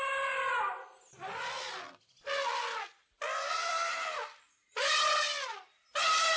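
Elephant trumpeting: a string of about six pitched calls, each around a second long with short gaps between them, several falling in pitch at their ends.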